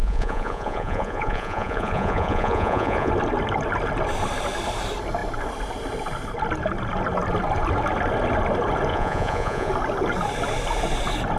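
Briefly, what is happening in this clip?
Underwater sound picked up through a camera housing on a scuba dive: a steady rumbling hiss.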